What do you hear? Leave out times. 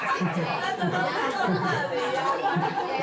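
Several people talking at once in a large room: a babble of overlapping voices.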